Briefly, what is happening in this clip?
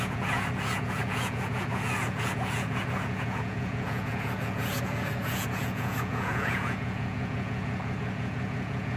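A cloth scrubbing the fabric headliner of a Toyota RAV4 in quick rubbing strokes.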